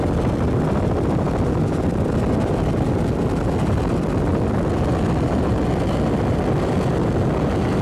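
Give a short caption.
Loud, steady engine drone mixed with a rushing noise, without any rise or fall in level or pitch.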